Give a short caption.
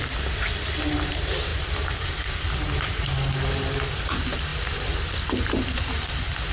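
Dried snakeskin gourami frying in hot oil in a pan, a steady sizzle with scattered crackles and pops throughout, fried until crisp.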